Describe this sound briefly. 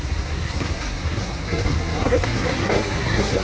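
Motorcycle engine running steadily while riding, a low rumble throughout, with faint voices over it.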